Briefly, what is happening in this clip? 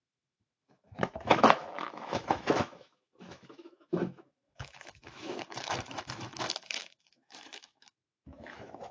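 Cardboard blaster boxes of trading cards being torn open and handled: irregular bursts of tearing, crinkling and crunching, with short pauses and a few sharper rips.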